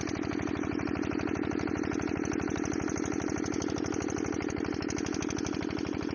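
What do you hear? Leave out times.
Kirloskar 5 hp single-cylinder diesel pumpset engine running with its coupled water pump.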